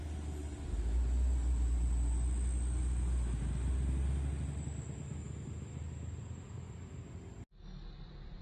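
Diesel engine of a loaded Mitsubishi Canter light truck running under load as it passes close by, loudest for a few seconds and then easing off. Near the end the sound cuts out for an instant and picks up again.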